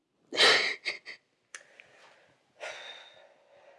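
A woman crying: a loud sobbing gasp just under half a second in, two short catches of breath, then a longer breath out that fades.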